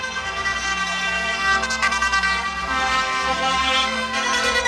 Sound effects > Other
Tractor Horns
Tractors' horns at a farmer's protest in Oxford, UK. One of them plays a tune. A crossing beep is briefly heard at the start of the clip. Recorded on an iPhone 12 Pro.
horn, noise, protest